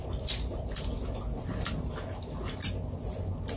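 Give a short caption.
Chopsticks and a ceramic soup spoon clinking and tapping against a ceramic bowl of noodle soup as the noodles are stirred and lifted, giving scattered sharp clicks at an irregular pace.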